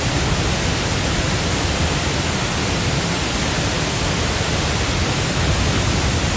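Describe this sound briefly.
Jägala waterfall.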